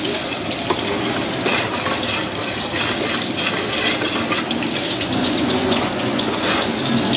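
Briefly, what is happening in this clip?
Tap water running steadily into a sink, with scattered clicks and knocks.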